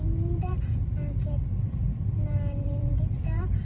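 Steady low rumble of a car, heard from inside the cabin, with a voice faintly making a couple of short held sounds over it.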